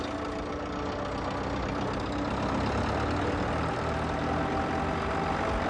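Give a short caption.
An engine running steadily.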